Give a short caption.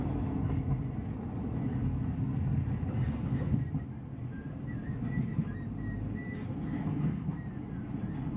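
Diesel train running along the track, heard from its front end: a continuous rumble of wheels on rail with some clickety-clack and brief faint wheel squeals.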